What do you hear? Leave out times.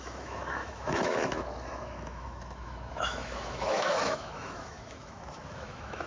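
Skateboard wheels rolling around a concrete pool.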